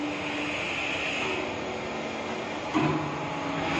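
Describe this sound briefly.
150-ton deep-draw hydraulic press cycling empty, with no workpiece.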